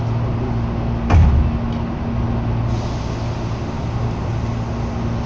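Steady low hum of a commuter electric train standing at a station, heard inside the carriage, with one dull thump about a second in.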